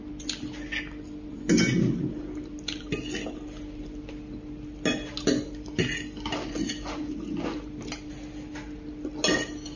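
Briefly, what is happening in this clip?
Metal knife and fork clinking and scraping against a glass bowl and glass plate in irregular, sharp clicks, over a faint steady hum.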